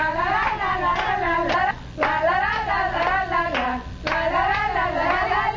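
Women's voices singing together in Spanish, with hand claps breaking in. The singing stops briefly about two seconds and four seconds in, between lines.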